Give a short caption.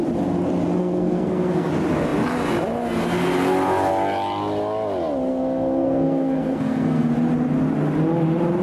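Car engines as a line of cars drives past on a hill road, a vintage open racing car among them.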